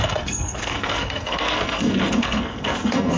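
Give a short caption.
Irregular clattering, knocking and rustling of a metal garden gate being handled and someone walking through it.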